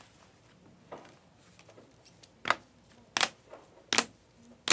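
Rigid plastic card holders clacking against each other as cased trading cards are flipped through one by one: four or five sharp clicks about a second apart.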